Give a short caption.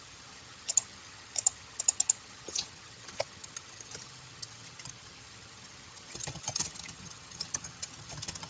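Typing on a computer keyboard, faint.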